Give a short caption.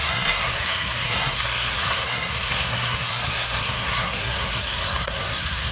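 Steady rushing rumble of wind and a grass fire buffeting a phone microphone.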